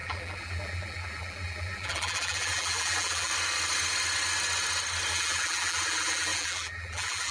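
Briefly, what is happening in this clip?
Record Power DML320 wood lathe running with a mahogany blank spinning, a steady motor hum and whine.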